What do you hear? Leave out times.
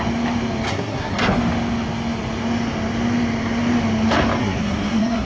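Heavy tracked machine's diesel engine running at a steady speed with an even hum, and scattered sharp metal clanks and bangs as its grapple works at the cab and boom of a scrapped forestry machine.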